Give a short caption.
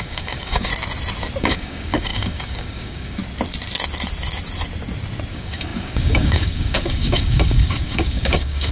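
Wooden pestle crushing and grinding spice paste (shallots, garlic, chillies, candlenut) in a cobek mortar.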